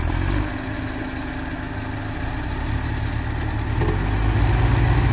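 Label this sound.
tractor engine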